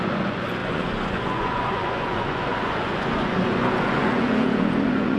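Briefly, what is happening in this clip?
Steady traffic noise from many motorcycle and scooter engines in slow, congested stop-and-go traffic.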